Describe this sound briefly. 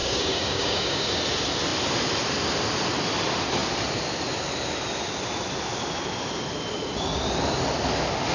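MiG-29 fighters' twin Klimov RD-33 turbofan engines running up, with a steady jet rush under a high turbine whine that rises in pitch. Later, whines from more than one engine bend down and back up as the engines settle and the jets move off.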